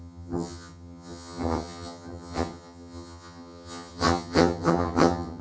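Sheets of paper being handled and rustled: a few separate rustles at first, then a quicker run of them about three and a half seconds in.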